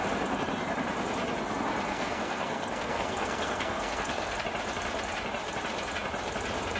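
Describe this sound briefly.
Indian Railways locomotive horn sounded in two long blasts.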